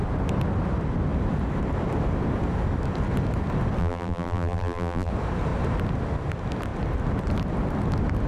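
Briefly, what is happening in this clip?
Storm wind buffeting the microphone as a steady low rumble with constant small crackles, over heavy surf breaking.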